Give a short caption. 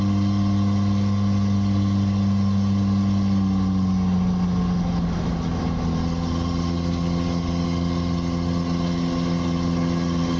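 Engine of a vehicle running under way, heard from inside the cabin.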